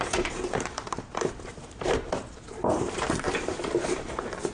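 Handling noise from hands gripping and pressing a Bluetooth communicator unit onto a hard plastic snowmobile helmet shell: irregular clicks, scrapes and rustles, with one sharper knock about three seconds in.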